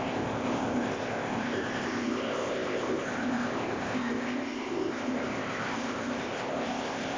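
Engines of several compact demolition derby cars running and revving, their pitch slowly rising and falling over several seconds.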